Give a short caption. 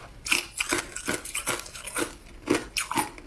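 A person biting and chewing hard ice, a rapid run of crisp crunches and cracks.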